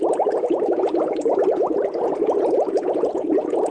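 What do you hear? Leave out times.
Water bubbling steadily, a dense stream of small pops and gurgles with no pauses.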